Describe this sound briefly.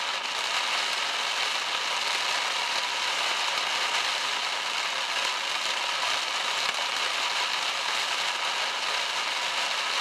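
Heavy rain drumming hard and steadily on a car's roof and windscreen, heard from inside the moving car over its engine and tyre noise.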